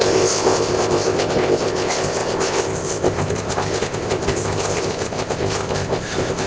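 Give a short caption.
Steady ride noise from a moving motorcycle: wind rushing over the microphone on top of the engine's drone and road noise.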